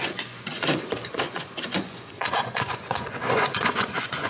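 Hands handling car parts: scattered small sharp clicks and light rattles, most of them bunched in the second half.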